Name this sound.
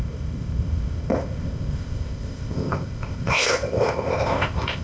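plastic parts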